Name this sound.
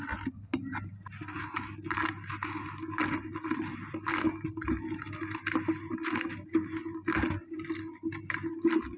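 crumbling cement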